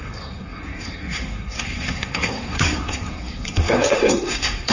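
Scattered sharp clicks and knocks of hand tools and small plastic parts being handled on a copier's transfer belt unit, mostly in the second half, with one louder click near the end.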